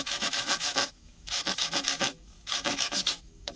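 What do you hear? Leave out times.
Curved hand saw drawn back and forth through a green bamboo culm in repeated rasping strokes, the hollow tube ringing with a steady tone on each stroke.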